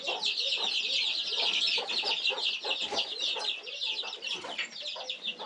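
Many chicks peeping in rapid, continuous high chirps, with lower clucking from chickens among them.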